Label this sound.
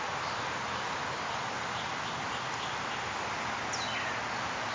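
insects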